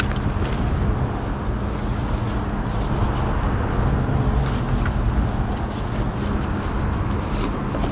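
Rustling and soft clicks of a fabric bag and its zipper and buckles being handled by gloved hands, over a steady low rumble with a faint hum.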